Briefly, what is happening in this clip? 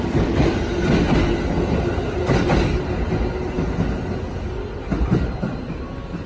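A JR 209-series electric commuter train pulling out along the platform. Its traction motors whine with a slowly rising pitch, the wheels squeal, and the wheels clack over the rail joints.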